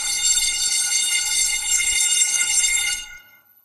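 An electric school bell ringing continuously, then stopping about three and a half seconds in with a short fade.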